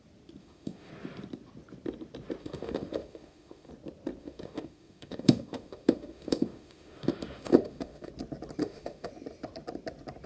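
Small precision screwdriver clicking and scraping irregularly against a tiny screw in a smartwatch's metal case as the screw is turned in, with light taps from handling the watch.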